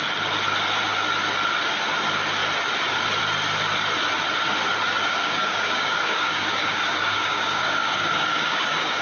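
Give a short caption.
Spinning frame running steadily, a dense, unchanging mechanical hum of its spindles and rollers with a constant high whine over it.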